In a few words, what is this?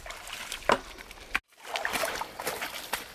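water splashing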